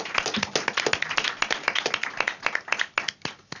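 Audience applause: many hands clapping unevenly, dying away near the end.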